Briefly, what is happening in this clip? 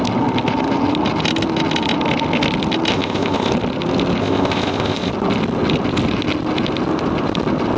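Cabin sound of a Volkswagen Golf Mk6 GTI's turbocharged 2.0-litre four-cylinder, APR Stage 1 tuned, driven hard: the engine note climbs in pitch under acceleration again and again.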